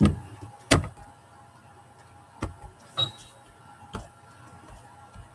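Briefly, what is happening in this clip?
A handful of scattered sharp knocks and clicks, about seven in all with the strongest two early on, over a faint steady hum.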